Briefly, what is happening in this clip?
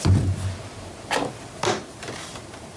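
Paper being handled on a cutting mat: cardstock rubbed and smoothed by hand and slid about, with scattered taps and clicks.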